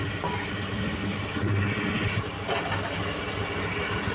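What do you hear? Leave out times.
A steady, low, engine-like mechanical hum in the background.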